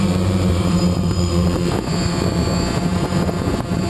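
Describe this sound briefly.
DJI Phantom quadcopter's motors and propellers humming steadily, picked up by the GoPro carried on the drone.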